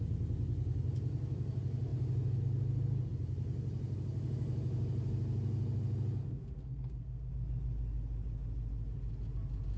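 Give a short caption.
1969 Pontiac Firebird's engine heard from inside the car, pulling away and climbing in pitch.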